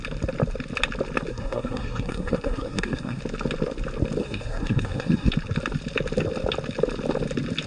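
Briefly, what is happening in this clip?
Muffled underwater noise heard through a submerged camera.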